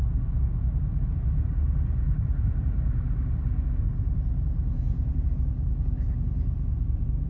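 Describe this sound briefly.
Idling vehicle engine: a steady low rumble.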